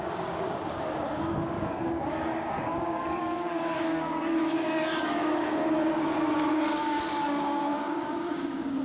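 Lightning sprint cars racing on a dirt oval, several engines at high revs at once with their pitches rising and falling. The engines grow loudest as the pack passes close by around the middle, then draw away.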